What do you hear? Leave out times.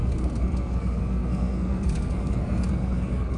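Car driving in traffic: a steady low rumble of engine and tyre noise.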